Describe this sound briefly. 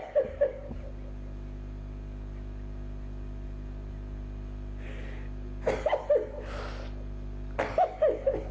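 A man sobbing into a microphone: three bouts of short, choked sobs, with sharp in-breaths between them.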